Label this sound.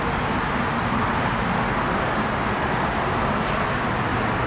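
traffic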